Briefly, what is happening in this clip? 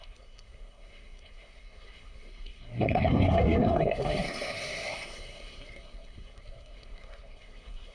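Underwater breathing of a diver on a regulator.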